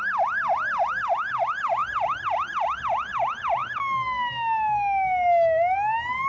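Fire engine siren sounding: a rising wail switches to a fast yelp of about three to four pitch sweeps a second. It then changes back to a slow wail that falls and rises again.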